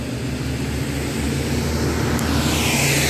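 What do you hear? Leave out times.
A motor vehicle's engine hum growing steadily louder as it approaches.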